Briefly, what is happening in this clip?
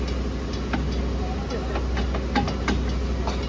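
Heavy steel excavator wheel hub drum knocking and clinking against the axle spindle and its studs as it is worked into place by hand.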